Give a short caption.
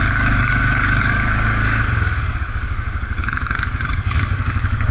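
Suzuki ATV engine running under the rider, its pitch rising and falling again and again as the throttle is opened and eased off over rough, wet trail, with a steady higher whine and a few brief rattles and knocks.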